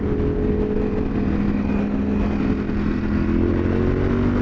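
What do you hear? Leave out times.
Ducati Panigale V4 superbike's V4 engine running hard under load, its pitch rising and falling as the rider works the throttle and gears, over a steady rush of wind noise.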